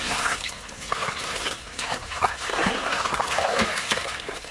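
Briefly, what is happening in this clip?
Muddy pond water splashing and sloshing as people wade through it and stir it with their hands.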